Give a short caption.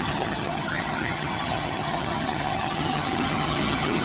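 LiAZ 5292.65-03 city bus approaching and pulling in alongside, its engine and tyre noise growing steadily louder.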